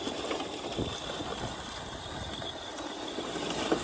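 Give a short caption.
Arrma Mojave 4S RC short-course truck driving and sliding over sand and pebbles: a steady mechanical whirring and rattling from its electric drivetrain, with tyres crunching and spraying gravel.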